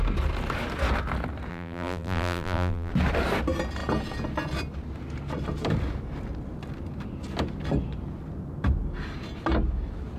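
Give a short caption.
Cordless drill driving screws into wooden 2x4 rails. The motor runs in several spurts, its whine rising and falling, with sharp knocks between the runs.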